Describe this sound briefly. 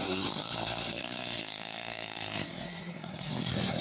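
Go-kart engine running and revving as the kart drives around, its pitch rising and falling with the throttle.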